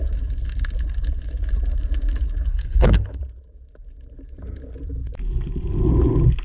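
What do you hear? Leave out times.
Muffled underwater sound picked up by a camera in a waterproof housing: a steady low rumble of moving water with small knocks from the diver's gear.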